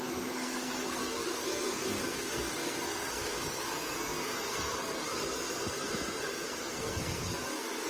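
Handheld hair dryer running steadily, an even rush of air with a faint steady low hum, as it is blown over long hair.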